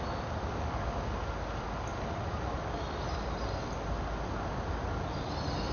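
Steady outdoor background noise with a low rumble, one faint click near the start and a few faint, short high chirps scattered through the middle.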